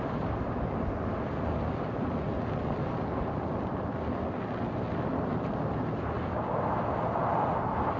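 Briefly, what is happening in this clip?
Car driving on a dirt track, heard from inside the cabin.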